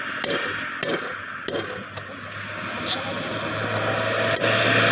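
A sledgehammer striking a steel tyre lever wedged at the bead of a tractor's rear tyre: sharp, ringing metal hits about every half second, four strong ones, then a few fainter, more widely spaced blows.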